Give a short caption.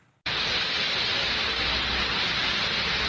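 Cars and motorbikes driving through a flooded street, engines running under a wash of water.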